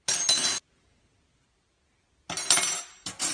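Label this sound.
teaspoon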